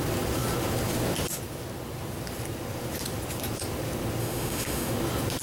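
Thin cardboard game tokens being set down and slid on a wooden tabletop by hand: about half a dozen light taps and clicks, spaced irregularly, the first about one and a half seconds in.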